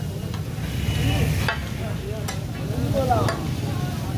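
Chicken frying and sizzling on a large flat tawa griddle, with metal spatulas clinking and scraping on it several times over a low steady rumble.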